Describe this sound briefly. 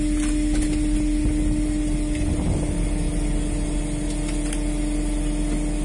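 Machinery running on a fishing boat.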